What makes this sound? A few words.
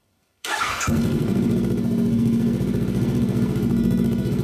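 motorcycle engine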